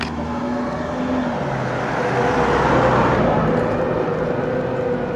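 Road traffic: a car passes, its noise swelling up to a peak in the middle and easing off, over a steady hum. A few sharp clicks sound just after the start.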